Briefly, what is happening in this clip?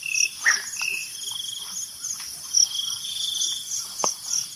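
Tropical forest insects chirring in a fast pulsing trill over a steady high whine.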